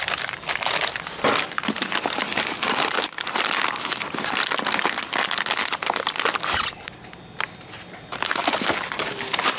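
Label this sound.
plastic packaging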